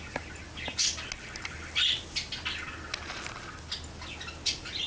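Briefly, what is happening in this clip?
A bird chirping and squawking in short, irregular calls, with two sharp clicks and a faint steady low hum underneath.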